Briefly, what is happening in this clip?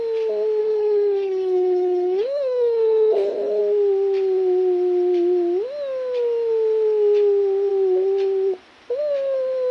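An animal's long wailing cries, one after another.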